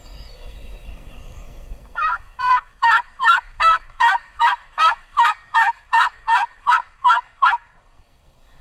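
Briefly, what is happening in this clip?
Turkey yelps.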